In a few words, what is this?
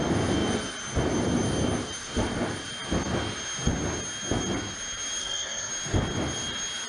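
jet engine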